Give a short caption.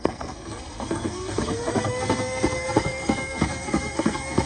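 Cordless drill driving an electric-fence polywire reel through a crank adapter.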